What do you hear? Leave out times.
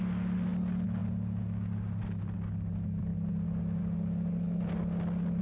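Motor vehicle engine droning at a steady speed.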